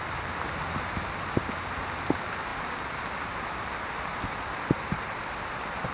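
Raindrops striking an external camera microphone: irregular sharp clicks, a few stronger ones about one and a half and four and a half seconds in, over a steady hiss of rain.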